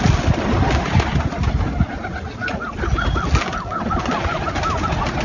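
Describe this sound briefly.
A flock of pigeons cooing and flapping their wings, with scattered soft wing claps.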